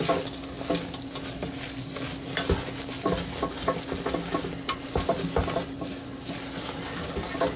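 Wooden spoon stirring marshmallows in a stainless steel saucepan: faint scraping with scattered soft taps against the pan, over a faint steady hum.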